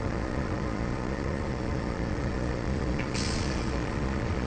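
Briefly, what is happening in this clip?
Inside a 2011 New Flyer DE60LFR diesel-electric hybrid articulated bus standing still: a steady hum from the idling drivetrain with several steady whining tones.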